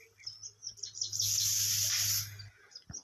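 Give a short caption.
Birds calling in the trees.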